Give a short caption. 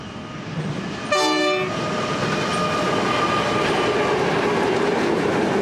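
Diesel-electric locomotives of a long freight train approach, growing steadily louder.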